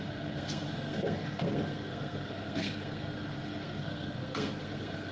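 A cooking utensil knocking and scraping against a non-stick frying pan as tagliatelle is turned through a cream sauce. There are about five short knocks, the loudest about a second in.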